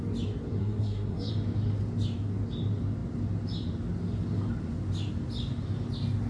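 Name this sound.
bird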